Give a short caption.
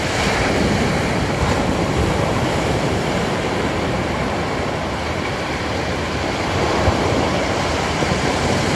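Ocean surf: small waves breaking and washing up a flat sandy beach.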